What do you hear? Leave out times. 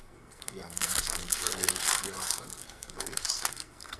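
Stacked trading cards being thumbed through one by one, the stiff cards sliding and flicking against each other in a run of quick papery clicks and rustles.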